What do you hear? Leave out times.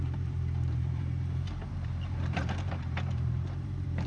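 Kubota KX040 mini excavator's diesel engine running steadily while it works a tilting grading bucket.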